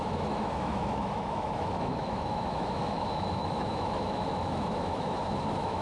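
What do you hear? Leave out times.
Kyoto Municipal Subway Tozai Line train running, heard from inside the car.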